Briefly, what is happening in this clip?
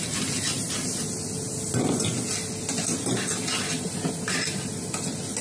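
Metal tongs tossing spaghetti in a pan of sizzling pork, clicking and scraping against the pan over a steady sizzle.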